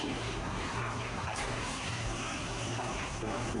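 Swimming-pool filter pump running, with a steady low hum and water rushing through the pipework. There is a brief knock at the very start.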